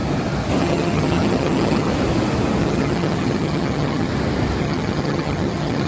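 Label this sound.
creek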